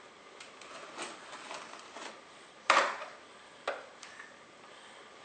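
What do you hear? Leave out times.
Hard plastic toy tools knocking and clicking against a plastic toy truck, a handful of scattered sharp clacks.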